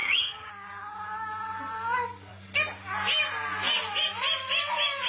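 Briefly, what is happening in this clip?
A baby fussing and whining in wavering cries, mixed with short, sharp squawks from an Indian ringneck parakeet.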